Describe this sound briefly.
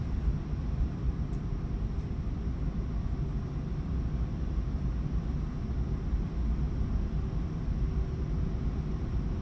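Steady low rumble and rush of a Sounder commuter train running at speed, heard from inside a Bombardier bilevel cab car, as it passes close alongside a freight train on the next track.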